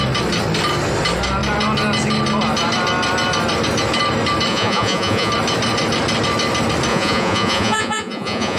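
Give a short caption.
Ship's cargo crane running as it hoists and swings a sling load of tyres: a steady machine drone whose low note repeatedly drops and rises again as the crane is worked, under a constant high whine.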